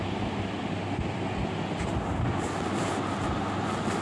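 Steady background noise in a pause between speech, with a faint click about a second in.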